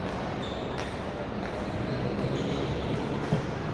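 Sports shoes squeaking in short chirps on a wooden badminton court, with a sharp hit about a second in, over the echoing background of a large sports hall.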